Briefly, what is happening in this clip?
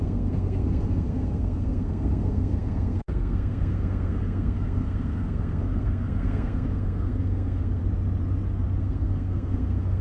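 Steady engine and road noise heard from inside the cab of a moving van.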